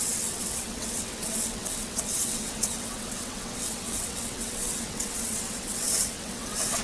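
Sheet of drawing paper sliding across a wooden tabletop as a hand turns it, heard as a string of faint, short, irregular swishes.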